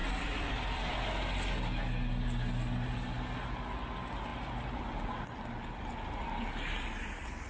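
Road traffic on rain-wet asphalt: the steady hiss of tyres on the wet road with a vehicle's engine running as it passes, loudest about two seconds in, then fading away near the end.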